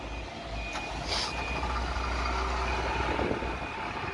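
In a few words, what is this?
bus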